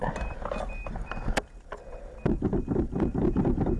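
A car's warning chime beeps rapidly. About one and a half seconds in there is a sharp click, and about a second later the starter begins cranking the 1981 Toyota Celica's engine for a cold start, in an even, rhythmic pulse.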